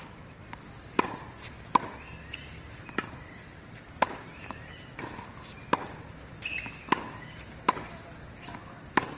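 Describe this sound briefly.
Tennis balls struck on racket strings in a volley rally at the net.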